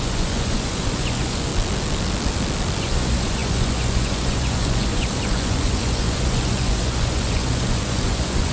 Soundscapes > Urban
2025 09 09 17h50ish Gergueil D35F - Between electric pylons - H2N MS150
Subject : Ambience recording of the electrical pillons when walking between Gergueil and Poisot. Positioned in between them :) Date YMD : 2025 September 09 17h50 ish Location : Gergueil 21410 Bourgogne-Franche-Comté Côte-d'Or France. GPS = 47.245333111172044, 4.824121603791355 Hardware : Zoom H2n MS150° mode. Set at 10 gain. Weather : Cloudy. Processing : Trimmed and added some gain in Audacity.